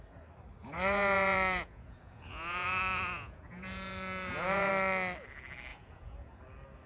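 Sheep bleating: three long, loud bleats in quick succession, the middle one with a wavering tremble.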